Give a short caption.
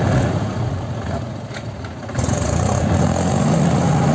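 Mahindra 265 DI tractor's diesel engine working under load, straining to drag a loaded trolley out of mud.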